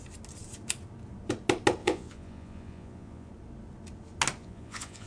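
Trading card being slid into a clear plastic sleeve and top loader: quiet plastic handling with a few light clicks and taps, a quick cluster of them about one and a half seconds in.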